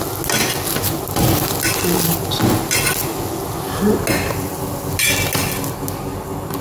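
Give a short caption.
A fork and spatula knocking and scraping against a metal frying pan as slices of French toast are turned and lifted out, with a faint sizzle underneath.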